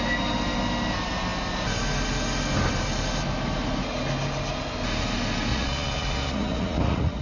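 Tractor engine running steadily while its hydraulics tip a Stewart GX grain trailer, the raised bed emptying grain onto the shed floor. The sound changes abruptly a few times along the way.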